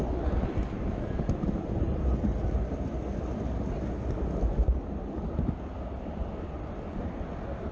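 HO scale model train running along the track, heard close up from on board: a steady rattling rumble of small wheels on rail, with a few sharp clicks, the loudest about four and a half seconds in.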